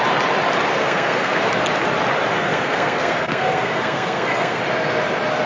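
Ballpark crowd murmur: a steady background of many indistinct voices from the stands between pitches, with one faint click about three seconds in.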